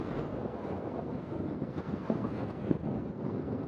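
Strong wind buffeting the microphone as a steady rushing noise, over sea surf washing against the rocky shore.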